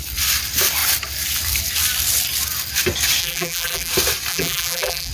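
Food being mixed by a plastic-gloved hand in an aluminium tray, a soft rustling, then a few light knocks about three to four and a half seconds in as herbs are tipped from a bowl onto the tray.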